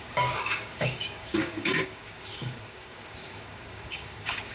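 Cookware clattering: several short knocks and clicks, four in the first two seconds and two fainter ones near the end.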